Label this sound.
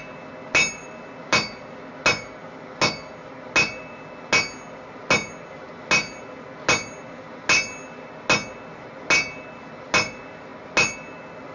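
blacksmith hammer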